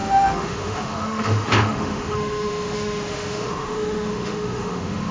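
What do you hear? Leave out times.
Hitachi Zaxis 200-1 hydraulic excavator's diesel engine running steadily while the boom and bucket work.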